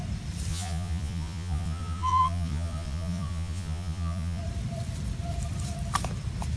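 Outdoor ambience: a steady low rumble with faint, distant held calls, a short high call about two seconds in, and a few light clicks near the end.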